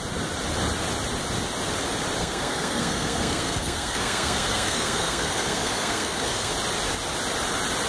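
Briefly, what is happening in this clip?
Heavy rain and gusting wind of a thunderstorm, with wind buffeting the microphone; the loud noise swells and eases with the gusts.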